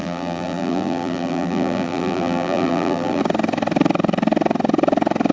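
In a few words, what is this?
helicopter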